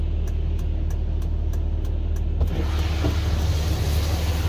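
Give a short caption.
Vehicle engine idling steadily, heard from inside the cabin, a low even hum.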